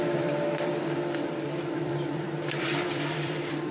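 A steady low hum of held tones, broken by a few sharp clicks, one about half a second in and a louder one near two and a half seconds in.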